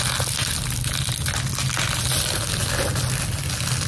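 Bubble wrap crinkling and rustling as it is pulled apart and unwrapped by hand, with irregular sharp crackles.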